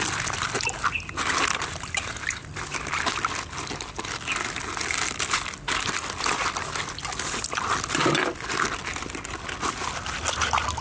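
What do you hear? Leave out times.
Napa cabbage leaves being handled and rinsed.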